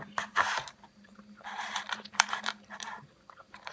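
A cat crunching and chewing dry kibble in irregular bursts, densest about half a second in and again around two seconds in.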